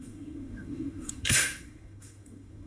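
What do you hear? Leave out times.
1998 Zippo windproof lighter's hinged lid flicked open and snapped shut.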